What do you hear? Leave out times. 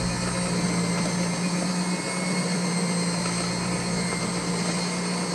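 Electric hand mixer running steadily, its beaters churning thin cake batter in a plastic bowl.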